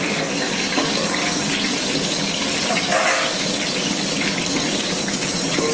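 Hot oil sizzling steadily in a steel pot as sliced onions fry in it with whole garam masala spices.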